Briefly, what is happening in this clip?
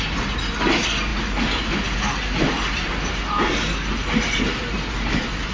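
Pakistan Railways passenger coaches of the Jaffar Express rolling slowly along the platform, their wheels and running gear clanking and clicking irregularly over the track.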